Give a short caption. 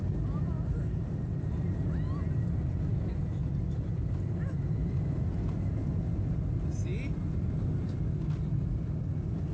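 Jet airliner's engines at takeoff power, heard from inside the passenger cabin as a loud, steady, deep noise.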